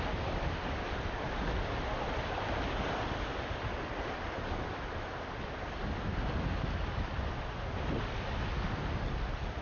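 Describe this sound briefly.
Wind buffeting the microphone over the steady wash of sea waves, a loud rumbling rush that swells and eases.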